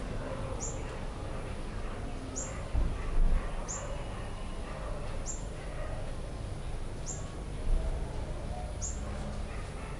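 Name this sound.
bird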